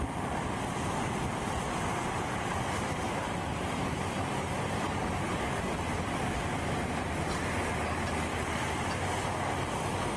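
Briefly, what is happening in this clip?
CAT 352F hydraulic excavator working under load, its diesel engine running loud and steady.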